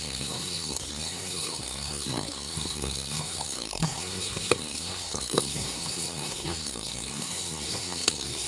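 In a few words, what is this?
fishing reel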